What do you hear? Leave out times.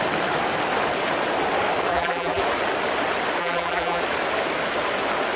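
Fast mountain river rushing over rocks.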